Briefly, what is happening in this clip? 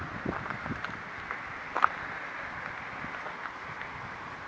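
Wind buffeting the microphone, a gusty low rumble and hiss.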